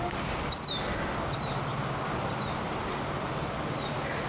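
Outdoor garden ambience with a steady low background hum, over which a small bird chirps faintly, short falling chirps every second or so. A light click sounds near the start and another near the end.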